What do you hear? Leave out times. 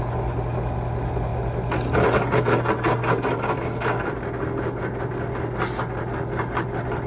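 Benchtop drill press running steadily with a constant motor hum while it drills holes through a metal hinge held on a wooden block.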